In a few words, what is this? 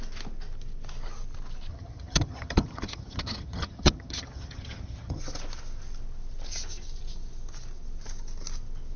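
handling noise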